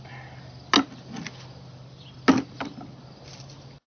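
Wooden boards knocking as they are set down on a wooden frame as a weight: two sharp knocks about a second and a half apart, each followed by a lighter tap. A steady low hum runs underneath.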